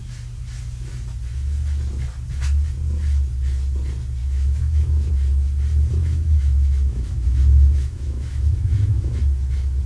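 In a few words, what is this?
cat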